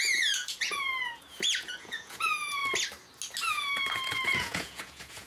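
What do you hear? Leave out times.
Rubber squeaky toy squeaking repeatedly as a dog presses it down with its front paws: about six squeaks, each falling in pitch.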